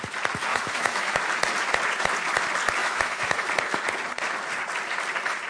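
An audience applauding: dense, steady clapping from many people, loud throughout.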